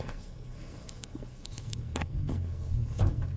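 Mercedes-Benz L1620 truck's turbodiesel engine idling as a low, steady hum that grows a little stronger partway through, with scattered light clicks.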